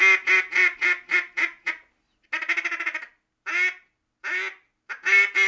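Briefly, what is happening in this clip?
Blue Bird double-reed duck call blown in quacks, high-pitched and loud.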